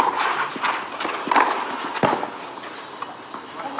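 Tennis rackets striking the ball in a doubles rally: a few sharp pops, the loudest about one and a half seconds in and another shortly after, then the rally stops.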